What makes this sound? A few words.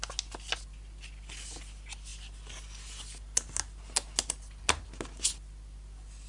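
plastic wrap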